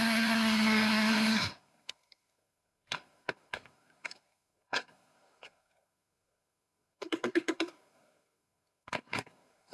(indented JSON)
{
  "title": "Splat! Cakes N Such - Coffee Grinder",
  "date": "2020-02-21 09:45:00",
  "description": "Audio recording of a coffee grinder being used at Splat! Cakes N' Such, a made from scratch bakery that also serves hand crafted coffee drinks. Audio consists of coffee beans being poured into a coffee grinder, coffee grinder operating, ground coffee being poured into a container, and the process repeating.",
  "latitude": "34.36",
  "longitude": "-84.05",
  "altitude": "366",
  "timezone": "America/New_York"
}